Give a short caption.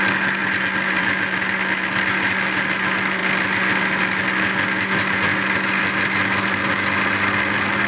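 Silver Crest SC-1589 countertop blender switched on.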